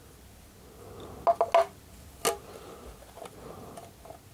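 Hard plastic parts of a food chopper's base housing clicking and knocking as it is handled and opened: three sharp clicks in quick succession near the middle, the second the loudest, over faint rustling.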